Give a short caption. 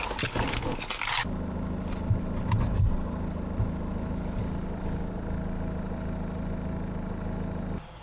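Renault Kangoo van's engine idling steadily.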